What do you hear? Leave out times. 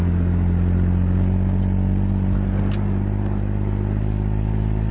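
Audi A4 3.0's V6 on its stock exhaust, heard right at the driver-side tailpipe while driving: a steady low exhaust drone at nearly constant revs.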